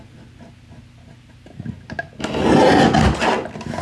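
Paper guillotine trimmer cutting through black cardstock: after a near-quiet start, the blade's cut lasts about a second, beginning roughly two and a half seconds in.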